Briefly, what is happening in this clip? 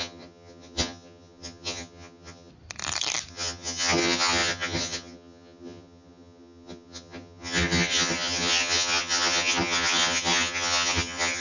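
Plastic wrapper being torn and peeled off a plastic surprise egg, crinkling in irregular bursts with short pauses.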